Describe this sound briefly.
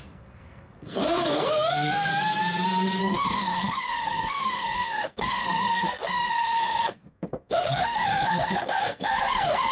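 A sharp knock.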